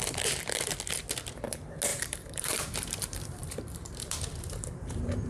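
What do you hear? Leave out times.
Clear plastic shrink wrap being torn and peeled off a smartphone box, crinkling continuously with sharp crackles.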